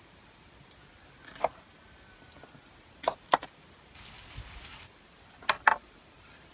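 Ripe plantains being peeled by hand on a wooden cutting board: five sharp taps of knife and fruit against the board, and a short rustle of peel being pulled away about four seconds in.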